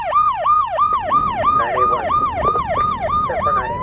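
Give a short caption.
Ambulance siren: a slow wail that rises, holds and falls.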